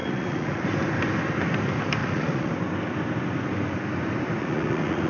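Steady city traffic noise from cars on the nearby road, with a faint engine hum that rises slightly near the end.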